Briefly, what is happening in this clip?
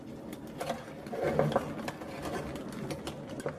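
Two metal spatulas clinking and scraping against a metal frying pan while an omelette cooked on banana leaf is turned over, in many short irregular clinks.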